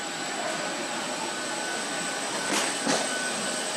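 Aircraft engines running: a steady hum and whine carried into the enclosed jet bridge. Two sharp knocks sound near the end, less than half a second apart.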